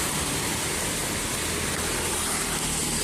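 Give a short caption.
Road traffic going by close at hand.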